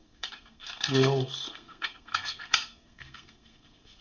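Small CNC build hardware (wheels, spacers and shims) clicking and clinking as pieces are picked from a loose pile and stacked onto bolts on an aluminium plate, with a few sharp clicks.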